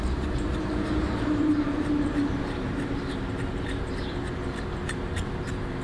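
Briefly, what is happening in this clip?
Steady workshop background hum and noise.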